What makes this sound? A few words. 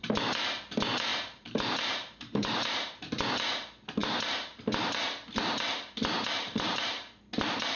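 nail gun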